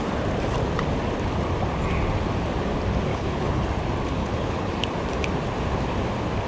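Shallow river current washing over rocks: a steady rush of flowing water, with two faint clicks about five seconds in.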